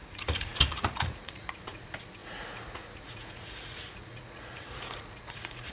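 A few sharp clicks and knocks about half a second in, then soft, sparse paper rustling and clicking as a bundle of envelopes and postcards is handled and leafed through.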